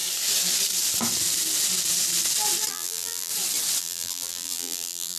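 Chopped onions sizzling steadily in hot oil in a kadhai, freshly added to the pan, while a spatula stirs them with a few light knocks against the pan.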